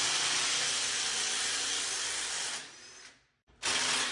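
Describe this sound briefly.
Cordless impact wrench spinning the leaf-spring U-bolt nuts off a Chevy squarebody rear axle.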